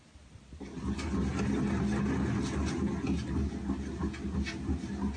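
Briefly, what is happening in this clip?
Cat exercise wheel turning as a cat walks in it: a steady low rolling rumble with scattered light clicks.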